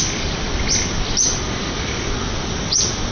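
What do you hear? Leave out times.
Forest ambience: a steady high-pitched insect drone.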